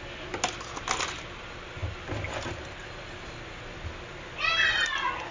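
A few light clicks and knocks as live crabs are handled, then a cat meows once near the end, the loudest sound here.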